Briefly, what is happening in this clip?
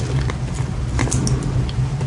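A few faint small clicks from the crown of a Debert GMT watch with a Seiko NH34 automatic movement, turned in its first pulled-out position to set the date.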